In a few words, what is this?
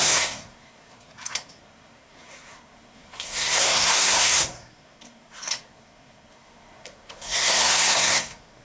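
knitting machine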